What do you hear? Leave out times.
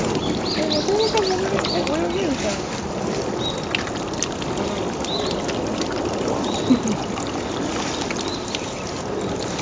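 Water pouring steadily into a stone hot-spring bath, a continuous splashing rush, with faint voices of people in the background.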